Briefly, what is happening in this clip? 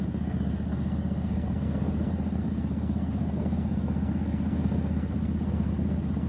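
Cruiser motorcycle engine running steadily while the bike rides along a gravel road, heard from the rider's seat.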